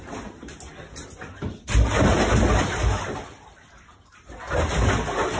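A dog splashing and sloshing around in a bathtub of water. There are bursts of splashing, one starting suddenly about two seconds in and another about four and a half seconds in.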